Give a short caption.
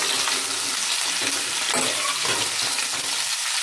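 Green mango slices frying in oil in a non-stick wok, with a steady sizzle and the scrapes and clicks of a metal spoon stirring them.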